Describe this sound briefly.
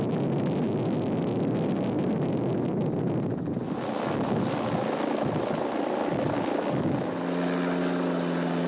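Helicopter hovering low overhead, its rotor and turbine running steadily.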